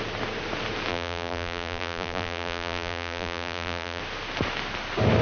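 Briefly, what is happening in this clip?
Steady hiss and crackle of an old film soundtrack.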